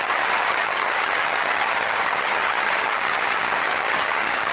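Large concert-hall audience applauding and cheering, a steady, sustained ovation.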